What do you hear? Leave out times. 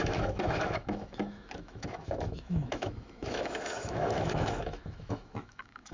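Electric sewing machine stitching in two short runs.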